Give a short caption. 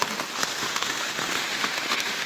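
Heavy rain falling steadily on a plastic tarp shelter.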